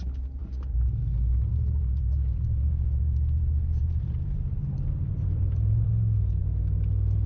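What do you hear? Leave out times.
Cadillac DeVille's Northstar V8 through a Thrush exhaust with the resonator deleted, heard from inside the cabin: a deep, steady exhaust rumble.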